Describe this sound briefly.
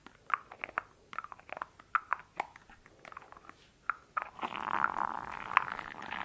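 Shaving cream foam being squished and worked by hands close to the microphone, with irregular wet crackles and squelches.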